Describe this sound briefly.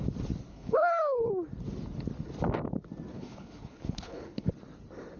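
Skis running through deep powder snow, a steady rumble and hiss with small knocks, and wind buffeting the action-camera microphone.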